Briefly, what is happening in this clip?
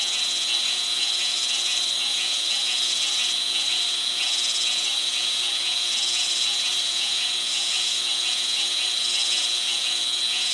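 Night-time insect chorus: crickets trilling steadily in one unbroken high tone.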